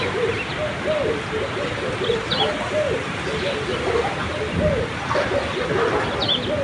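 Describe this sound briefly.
Doves cooing over and over.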